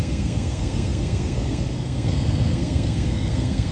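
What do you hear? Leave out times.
Steady drone of a light aircraft's engine and propeller in flight, heard from inside the cabin.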